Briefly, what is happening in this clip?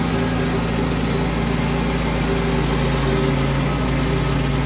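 The petrol engine of a Woodland Mills HM122 portable bandsaw mill running at a steady speed.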